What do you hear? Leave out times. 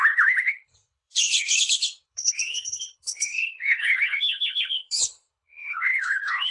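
White-rumped shama singing a rapid, varied stream of whistles, trills and chattering phrases, ending with one long steady whistle.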